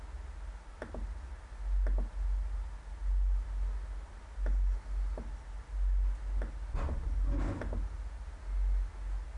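A few sharp computer mouse clicks over a low, uneven rumble on the microphone that swells and fades about every second and a half.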